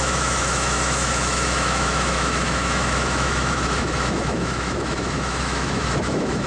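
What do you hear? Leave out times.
Steady drone of machinery running, with a constant faint high tone over a low hum and no change in level.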